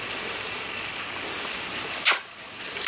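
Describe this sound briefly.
Bernese mountain dog puppies play-fighting.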